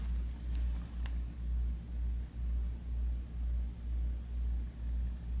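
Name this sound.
hum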